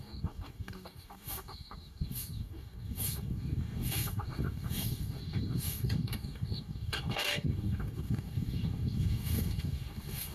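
Chickens clucking over a steady low rumble, with one louder, sharper call about seven seconds in.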